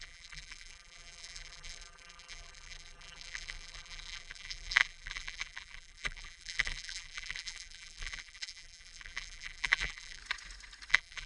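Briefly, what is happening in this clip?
Mountain bike rolling down a rocky dirt trail: tyres running over loose stones, with the bike rattling and a steady low rumble. Sharp knocks come from rocks and bumps several times.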